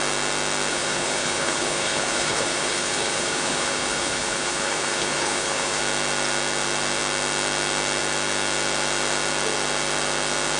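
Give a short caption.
Soundtrack of a horror film montage played over the hall's speakers.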